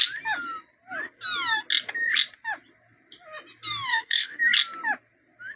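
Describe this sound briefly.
Rose-ringed parakeet calling: a run of short whistles and sharp calls that fall in pitch.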